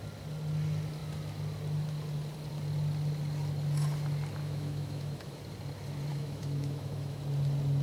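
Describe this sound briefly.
Woodland ambience.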